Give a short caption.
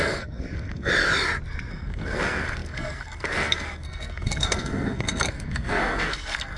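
Water gurgling and splashing around a waterproof camera as it moves underwater and breaks the surface of a river, over a low muffled rumble.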